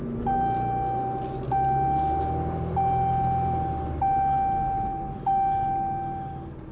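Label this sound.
vehicle chime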